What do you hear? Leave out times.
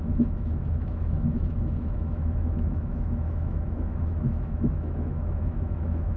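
Inside the passenger saloon of a Class 221 Super Voyager diesel-electric train as it pulls away over station pointwork: a steady low drone of the underfloor diesel engines and running gear, with a few steady tones above it. Now and then a sharp click of the wheels crossing rail joints or points.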